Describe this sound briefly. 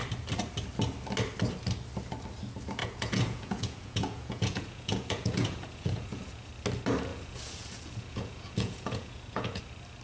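Screwdriver tightening the fillister-head screws, with lock washers, that hold the upper and lower halves of a Tillotson Model X carburetor together: irregular small metallic clicks and scrapes.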